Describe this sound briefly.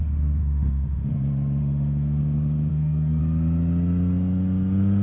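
Yamaha Tracer 900 GT's inline-three engine through an Akrapovic titanium exhaust with the dB killer removed, accelerating through the gears. Its pitch climbs steadily through each gear and drops sharply at each upshift, several times over.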